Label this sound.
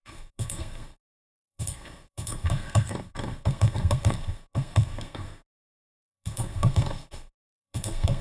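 computer keyboard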